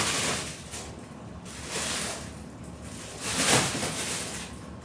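Crinkly nylon cat play tunnel rustling as a cat scrambles about inside it, in three bursts, the loudest a little past the middle.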